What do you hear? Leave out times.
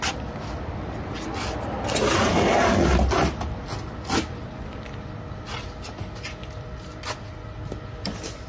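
Large cardboard shipping box being opened by hand: cardboard flaps rustling and scraping, with a few sharp knocks and taps.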